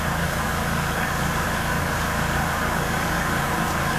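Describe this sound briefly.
Road vehicle engines idling.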